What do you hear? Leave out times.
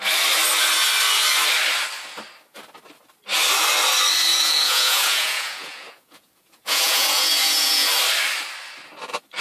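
Makita jigsaw cutting a hole in a thin metal panel.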